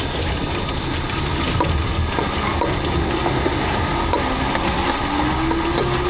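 Irregular knocks and clicks from the underside of a 2018 Nissan Leaf, heard through a mic taped to a member under the bonnet over a steady low rumble, as the car reverses. A faint tone that wavers up and down comes in about four seconds in. The knocking is the car's new, recurring fault.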